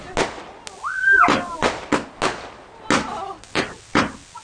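Afterglow firework cake (a consumer barrage) firing: about ten sharp shots in an uneven rhythm, each trailing off briefly.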